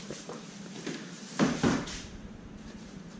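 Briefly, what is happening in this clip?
Gear being shifted around in an ice shelter's sled tub and folded fabric cover.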